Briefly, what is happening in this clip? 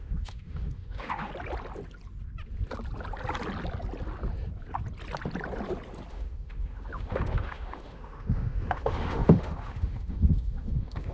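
Kayak paddle dipping and splashing in the water in repeated strokes, with a low wind rumble on the microphone.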